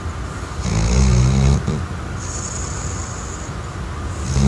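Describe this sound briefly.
Sleeping Weimaraner snoring.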